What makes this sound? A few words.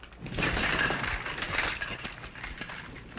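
clatter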